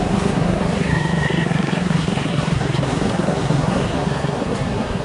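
An engine running steadily with a fast, even pulse, easing off a little over the last couple of seconds.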